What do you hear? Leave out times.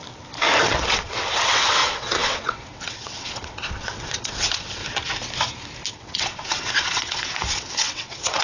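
Clear plastic packaging bags crinkling and rustling as they are handled and opened, in several bursts with quieter handling between.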